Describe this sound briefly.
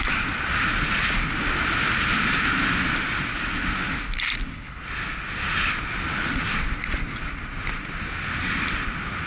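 Snowboard hissing through deep powder.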